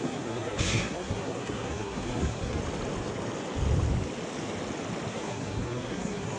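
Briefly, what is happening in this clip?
Small moorland stream rushing and splashing steadily over rocks.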